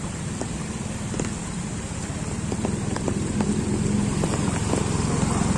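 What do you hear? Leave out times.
Steady heavy rain falling on flooded ground.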